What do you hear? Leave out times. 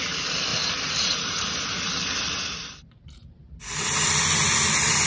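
Tap water running in a steady stream onto a wet hair closure in a sink as it is rinsed.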